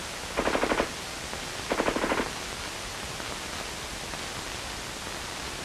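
US M2 carbine (.30 caliber) firing on full automatic: two short bursts, each a rapid string of shots lasting about half a second, starting about a second and a bit apart.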